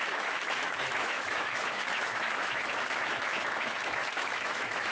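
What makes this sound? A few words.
applause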